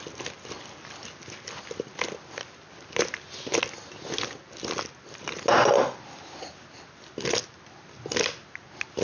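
Seasoned boiled potato pieces tossed in a glass mixing bowl: irregular soft knocks and squelches of the pieces against the glass and each other, with one louder clatter about five and a half seconds in.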